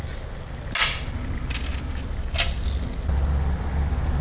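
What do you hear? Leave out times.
Metal tweezers clicking against a glass jar and setting small wet brass fittings down on a wooden board: about five light, sharp clicks and taps.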